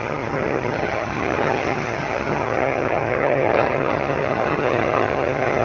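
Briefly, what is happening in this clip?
Lockheed Martin F-22 Raptor jet, its twin Pratt & Whitney F119 turbofans giving a loud rushing roar during a display pass.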